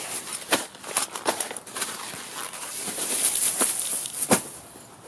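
Rustling of fabric and plastic packing material being handled, with a few sharp knocks and clicks, the loudest about a second from the end.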